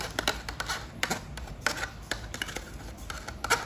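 Thin plastic Vinamilk yogurt cup crinkling and clicking in irregular crackles as it is squeezed by hand to push the yogurt out.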